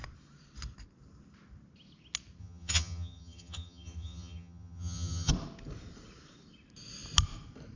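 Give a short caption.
Small metal parts clicking and clinking as valve-train pieces are fitted into an aluminum small-engine cylinder head by hand: scattered sharp clicks and knocks with quiet between.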